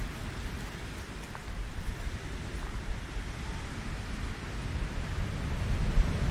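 Wind rushing over and buffeting the microphone: a steady rushing noise with a heavy low rumble that grows louder about four and a half seconds in.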